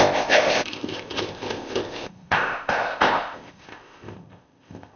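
Handsaw cutting through a wooden board: one long rasping stroke at first, then three quicker strokes a little after two seconds in, fading out near the end.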